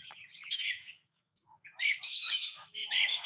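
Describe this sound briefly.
A mixed flock of aviary birds chirping and squawking together. The calls overlap densely and drop out briefly a few times.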